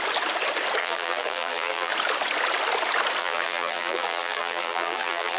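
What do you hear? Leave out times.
Small creek running, a steady rush and trickle of flowing water.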